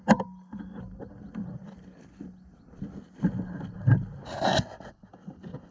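Handling noise from a rifle scope with a camera mounted on it being swung about: irregular scraping, rubbing and small knocks over a low steady hum, with a louder rustling scrape about four and a half seconds in.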